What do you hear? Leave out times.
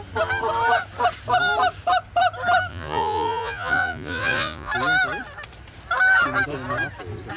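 A large flock of Canada geese honking, many calls overlapping without a break.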